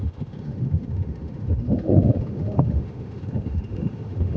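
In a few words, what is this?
wind noise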